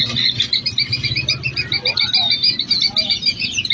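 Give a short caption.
Many small caged songbirds chirping and twittering together, a dense run of short overlapping chirps and whistles, over a low steady hum.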